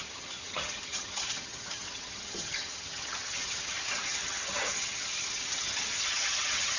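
Pork belly slices sizzling in a hot frying pan, the sizzle slowly growing louder, with scattered light clicks of metal tongs and kitchen scissors handling and cutting the meat in the pan.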